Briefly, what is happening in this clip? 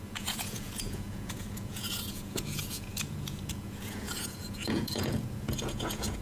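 Multimeter probe tips tapping and scraping on the metal pins of an edge-connector breakout board: scattered light clicks and scratches in short clusters, with pauses between. The sound of continuity-checking soldered joints pin by pin.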